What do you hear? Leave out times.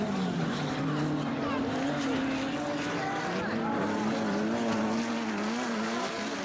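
Several touring-class autocross cars racing on a dirt track, their engines revving up and down over and over as they accelerate and lift through the corners. Loud throughout.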